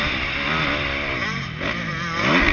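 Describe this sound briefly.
2011 Kawasaki KX250F's four-stroke single-cylinder engine revving up and falling back again and again as the bike is raced on a motocross track.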